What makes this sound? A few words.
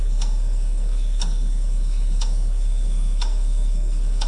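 clock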